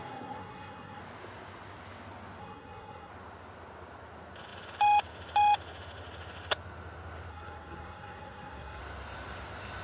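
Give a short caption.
VIA Rail F40PH-2D diesel locomotives, with EMD 16-645 two-stroke V16 engines, approaching and passing at track speed.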